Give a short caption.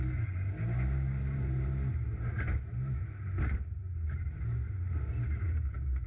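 Polaris RZR XP Turbo side-by-side racing on dirt, heard from inside the cab: its turbocharged engine revs up and falls back again and again with the throttle, under a few sharp knocks from the chassis over bumps.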